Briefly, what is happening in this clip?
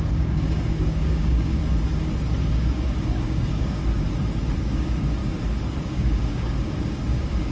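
Steady low rumble and engine hum inside the cabin of a Boeing 737-800 with CFM56-7B engines, heard from a forward seat.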